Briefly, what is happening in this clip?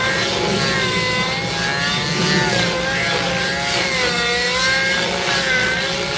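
Outrage Velocity 50 nitro RC helicopter flying aerobatics: its glow engine and rotor make a steady whine that rises and falls in pitch again and again as it manoeuvres.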